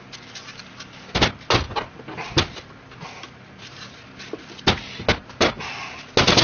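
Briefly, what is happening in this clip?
A power steering pump being reassembled by hand on a workbench: irregular metal clicks, taps and knocks as its parts and tools are handled and set down, with a few louder knocks along the way.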